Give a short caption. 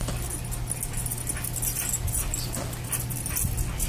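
A dog whimpering.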